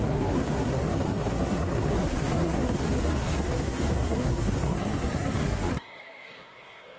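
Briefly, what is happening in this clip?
Loud rushing wind and motor noise on a camera mounted on a radio-controlled model airplane in flight.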